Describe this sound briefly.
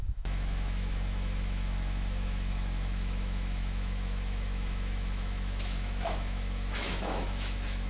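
Sharp knocks and clatters as real-estate yard signs and their frames are handled and set down against a garage wall.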